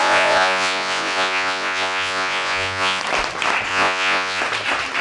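Small audience applauding, with a short whoop right at the start; the clapping eases off a little toward the end.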